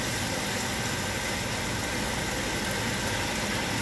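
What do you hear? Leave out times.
Beef steak frying in a pan on a gas stove: an even, steady hiss with a low hum underneath.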